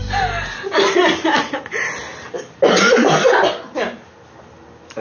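Bursts of coughing and laughing from people, the loudest about three seconds in.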